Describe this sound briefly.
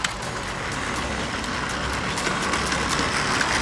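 Ride-on miniature train running along the track and growing steadily louder as it approaches, with rapid light clicking from the wheels.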